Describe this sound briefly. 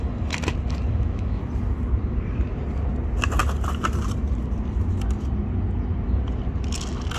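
Dry cat kibble clicking and crunching: pellets rattle out of a plastic cup onto concrete, and kittens chew them, in scattered clusters of sharp clicks. A steady low rumble runs underneath.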